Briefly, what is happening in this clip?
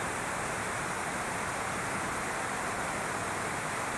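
Fast-flowing river water rushing steadily, an even, unbroken wash with no distinct splashes.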